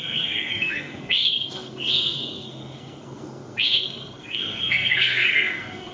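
Caged red-whiskered bulbul singing a series of loud, short whistled phrases, about six of them, each starting abruptly.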